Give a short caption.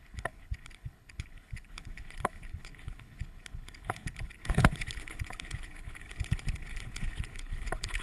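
Mountain bike rolling fast over loose rocky singletrack.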